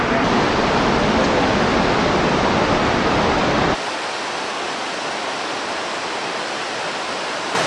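Steady rushing hiss of falling water from Nunobiki Falls, a wide curtain of thin cascades. About four seconds in it turns softer and thinner, then grows louder and fuller again just before the end.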